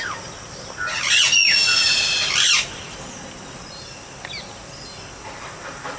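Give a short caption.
Parakeets calling: short, high screeches that fall in pitch, a few single calls.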